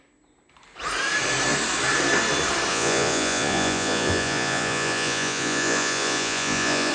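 Cordless stick vacuum cleaner switching on about a second in, its motor spinning up quickly to a steady high whine and running on over a tiled floor.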